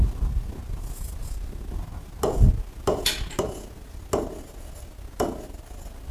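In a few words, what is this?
stylus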